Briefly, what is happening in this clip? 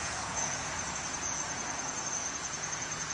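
Crickets trilling steadily in a high, rapidly pulsing chorus.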